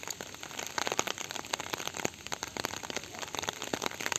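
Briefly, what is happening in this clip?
Steady rain falling: a dense patter of individual drops over an even hiss.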